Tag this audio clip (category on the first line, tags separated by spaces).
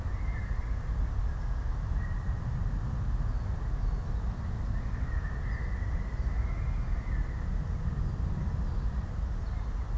Soundscapes > Nature
alice-holt-forest field-recording natural-soundscape nature phenological-recording soundscape